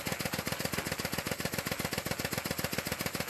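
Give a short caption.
A small engine idling with a fast, even beat.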